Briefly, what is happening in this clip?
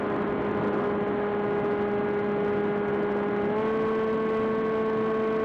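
Model airplane's motor and propeller picked up by the onboard camera.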